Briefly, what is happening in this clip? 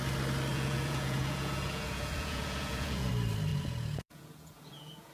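Farm machine engines, a combine harvester and a tractor, running steadily with a low hum.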